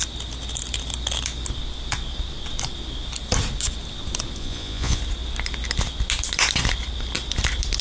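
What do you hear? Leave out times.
Small metal scissors snipping a crumpled sheet of iridescent nail foil into flakes, with the foil crinkling and crackling.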